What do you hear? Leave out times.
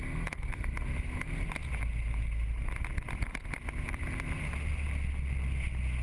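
Motorcycle riding along a road, heard from a camera on the bike.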